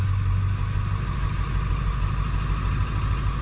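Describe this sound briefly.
A 1999 Ford F-350's 7.3 L Powerstroke turbo-diesel V8 is started.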